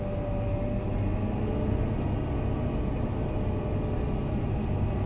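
Fendt 939 Vario tractor's diesel engine running steadily, heard from inside the cab: an even low drone with faint steady tones above it.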